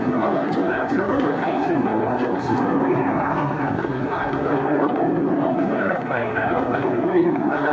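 Hawker Hunter jet in flight, its Rolls-Royce Avon turbojet a steady, loud jet noise, with people's voices heard over it.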